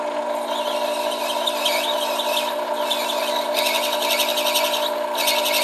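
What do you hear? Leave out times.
Metal lathe running steadily with a hum of several fixed tones.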